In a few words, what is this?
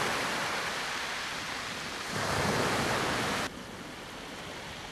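ocean waves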